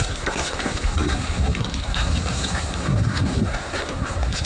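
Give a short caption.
The small plastic wheels of a child's three-wheeled kick scooter rattling over brick paving, with irregular sharp clicks and footsteps on the pavers over a low rumble.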